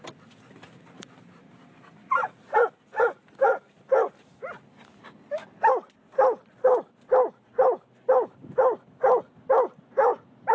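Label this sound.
dog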